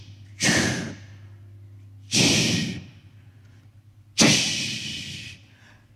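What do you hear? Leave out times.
A singer's voice imitating a steam train into a microphone.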